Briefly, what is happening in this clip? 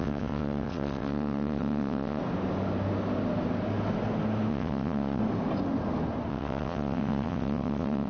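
Car engine running under way, heard from inside the cabin, with steady road and wind noise; the engine note shifts up and down in pitch several times as the speed changes.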